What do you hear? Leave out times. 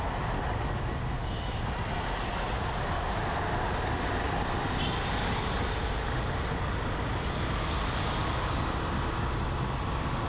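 Steady road noise of a vehicle driving in traffic, a dense engine and tyre rumble, with a few short horn toots.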